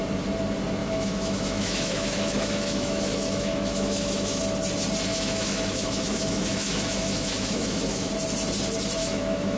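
Paintbrush scrubbing quickly back and forth against paper, starting about one and a half seconds in and stopping shortly before the end, over a steady background hum.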